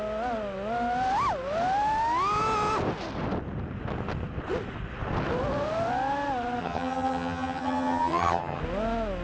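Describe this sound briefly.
FPV racing quadcopter's motors and propellers whining, the pitch rising and falling with the throttle.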